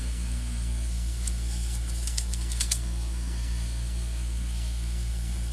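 Tarot cards being picked up and laid down on a cloth-covered table, making a few light clicks and taps about one and a half to three seconds in, over a steady low hum.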